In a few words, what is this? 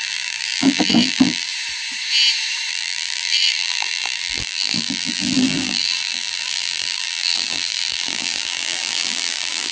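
insects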